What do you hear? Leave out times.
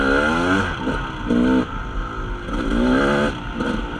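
Dirt bike engine revving up and down again and again as it is ridden along a dirt trail, its pitch climbing with each throttle opening and dropping off between.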